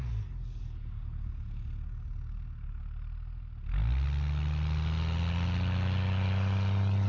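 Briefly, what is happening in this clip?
Ram 2500 plow truck's engine working hard as it pushes through deep snow.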